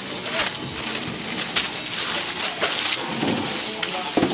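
Thin plastic bag crinkling and rustling with many small crackles as a hand presses and smooths a bag of raw meat flat.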